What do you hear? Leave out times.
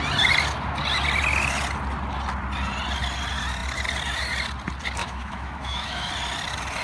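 Radio-controlled car's motor whining, the pitch rising and falling again and again as it speeds up and slows around the track.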